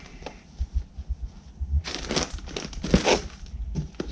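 Plastic wrapping on packs of microfiber towels crinkling and rustling as they are handled and stacked, quiet at first and loudest from about two seconds in.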